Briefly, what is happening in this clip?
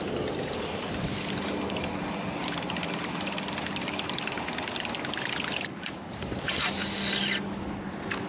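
A baitcasting reel being cast and cranked in, with scattered sharp clicks and a few short hissing rushes over a steady low hum.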